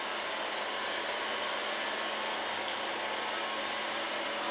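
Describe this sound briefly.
LL-302 robot vacuum cleaner running as it drives across a tiled floor: a steady whirring hum and hiss from its suction motor.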